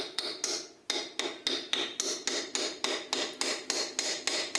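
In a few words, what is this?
hammer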